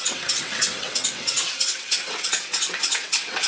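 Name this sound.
toy robot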